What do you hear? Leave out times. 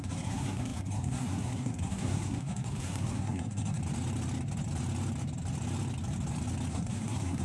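A 1500 hp monster truck engine idling steadily at an even, low pitch, heard loud from inside the cab.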